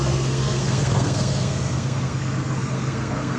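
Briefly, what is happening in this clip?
Steady low engine hum.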